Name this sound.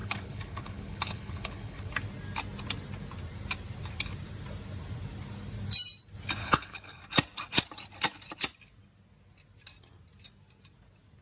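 bearing puller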